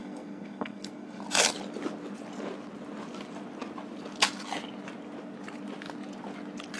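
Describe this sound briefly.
Crisp fuchka (panipuri) shells cracking and crunching in sharp, scattered bursts as they are broken open with the fingers and bitten, with chewing in between. A steady low hum runs underneath.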